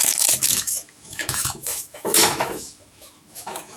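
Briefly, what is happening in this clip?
Thin clear plastic bag crinkling and tearing as it is pulled off a figure's round black plastic display base.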